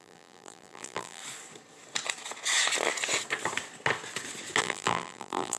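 Pages of a picture book being handled and turned by hand: paper rustling and crinkling with a few sharp taps and clicks, starting about two seconds in.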